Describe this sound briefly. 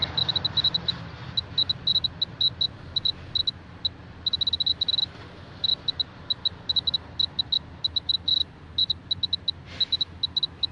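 Clear-Pulse Mr. Gamma A2700 radiation dosimeter's buzzer chirping in short high beeps at irregular, random intervals, sometimes in quick clusters.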